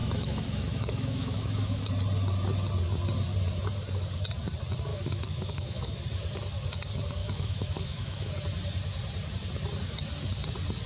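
A motor engine running steadily, a low even hum. Short sharp clicks are scattered through it, with a stronger click near the end.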